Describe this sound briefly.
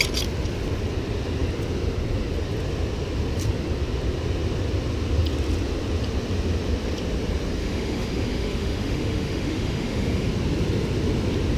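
River rapids and waterfall whitewater rushing in a steady roar that grows steadily louder as the camera comes down to the water.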